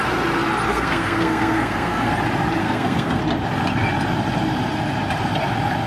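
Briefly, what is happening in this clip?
Thaco Forland dump truck's diesel engine running.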